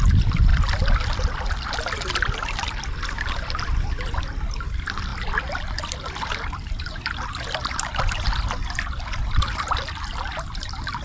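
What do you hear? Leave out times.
Water running over a weir into shallow, stony water: a steady splashing trickle.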